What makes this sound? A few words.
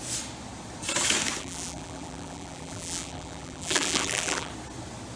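shovel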